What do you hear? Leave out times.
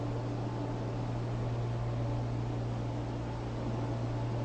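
Metro Cammell (MLR) electric multiple-unit train standing at a platform with its doors open, giving a loud, steady low hum with a fainter higher tone above it.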